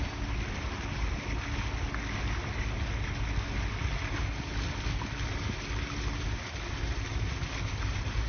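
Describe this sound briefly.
Sailboat motoring under engine power: a steady low engine drone, mixed with wind on the microphone and water washing past the hull.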